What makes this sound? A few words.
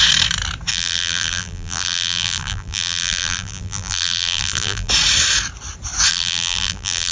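marker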